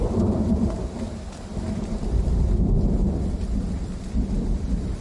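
Steady rain with low rolling thunder that swells and eases.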